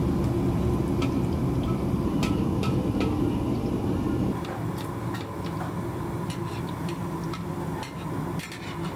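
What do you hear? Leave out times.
Egg and sliced onion batter poured into hot oil in a large steel wok, sizzling as it fries.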